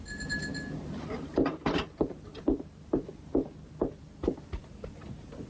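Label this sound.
bell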